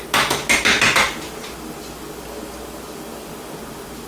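Several quick knocks of a hand tapping on the clear plastic lid of a small electric coffee grinder full of ground flax seeds, bunched in the first second and a half; after that only a low steady background.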